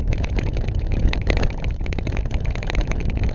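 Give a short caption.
Rushing noise and rattling knocks from a camera on a mountain bike riding fast over a rough, bumpy grass track.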